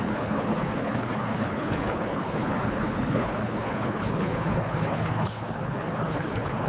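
Steady, loud mechanical drone with a low hum running underneath, dipping briefly about five seconds in.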